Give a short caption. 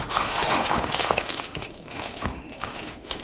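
Wet squelching and clicking of raw chicken pieces being mixed by hand in a thick spice marinade, irregular and uneven.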